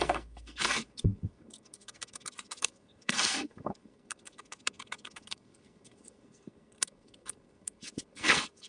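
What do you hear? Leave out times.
Scissors trimming the excess off a tack-down fabric appliqué piece: runs of small quick snips broken by a few longer cutting scrapes.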